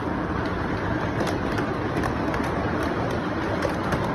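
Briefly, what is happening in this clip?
Model train running past on its track: a steady rolling rumble with irregular sharp clicks as the wheels cross the rail joints.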